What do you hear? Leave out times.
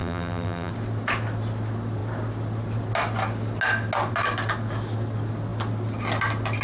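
Plastic Duplo bricks clicking and knocking together as a toddler handles them.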